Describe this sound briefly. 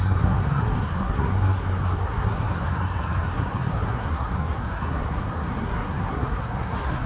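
Outdoor park ambience: a steady low hum of distant traffic with small birds chirping now and then.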